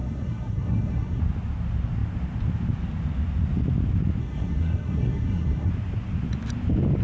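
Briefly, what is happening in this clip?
Low rumble of a patrol boat's outboard engines heard across the water, mixed with wind on the microphone.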